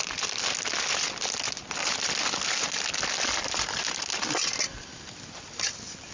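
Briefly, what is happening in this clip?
Bacon sizzling in a frying pan over a wood campfire.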